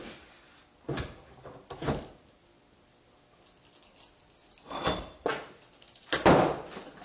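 Steel bench vise being cranked down on a golf ball: a string of about six short knocks and scrapes, the loudest near the end.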